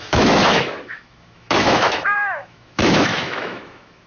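Three single gunshots about a second and a half apart, each a sharp crack ringing out for about half a second.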